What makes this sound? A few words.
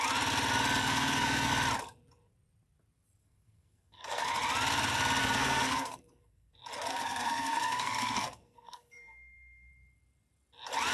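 sewing machine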